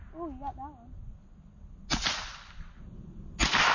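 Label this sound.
rifle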